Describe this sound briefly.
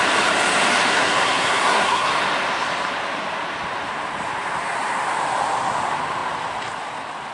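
Keikyu electric trains running past on ballasted track.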